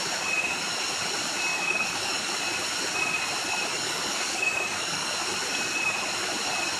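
Steady splashing rush of a small waterfall into a rocky pool, under several steady high-pitched insect tones. A short high chirp recurs about once a second.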